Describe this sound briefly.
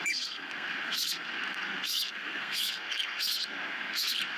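Ospreys calling: a long, irregular run of short, high-pitched chirps, with two brief lulls, over a steady background hiss.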